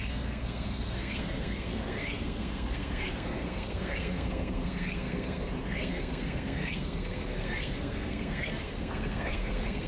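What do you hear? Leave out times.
Outdoor ambience.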